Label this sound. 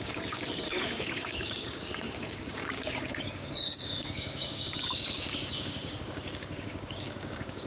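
bird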